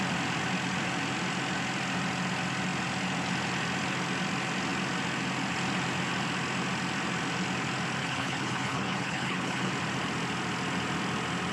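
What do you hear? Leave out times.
Tractor engine running steadily at a constant speed as it powers a grain thresher, with the thresher's machinery turning along with it.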